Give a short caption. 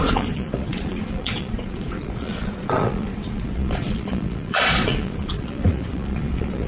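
A person eating panipuri (golgappa) and rice by hand, close-miked: quiet wet chewing with a few sudden bites and mouth sounds.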